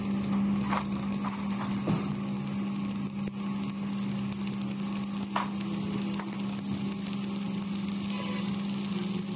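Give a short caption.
Stick arc welding on steel.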